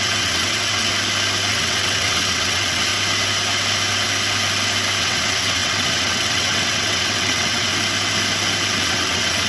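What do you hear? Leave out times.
Märklin 3048 BR 01 model steam locomotive running on a roller test stand: its electric motor and gearing give a steady, unchanging hum as the driving wheels turn on the rollers.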